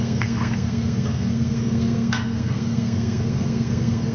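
Steady low machine hum with a faint sizzle from the teppanyaki griddle, cut by three sharp metal clicks, the loudest about halfway through.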